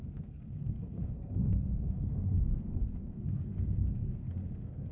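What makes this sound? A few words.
thunder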